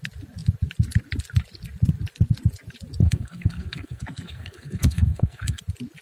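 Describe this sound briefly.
Muffled underwater sound picked up by a camera just below the surface: irregular low thumps and sloshing of moving water, with scattered sharp clicks.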